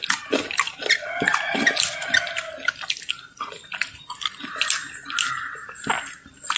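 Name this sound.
knife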